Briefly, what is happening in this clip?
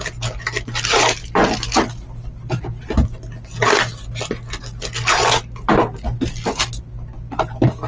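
Foil trading-card packs being handled on a table: irregular crinkles and taps.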